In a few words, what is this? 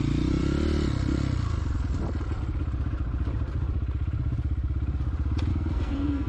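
motorcycle engine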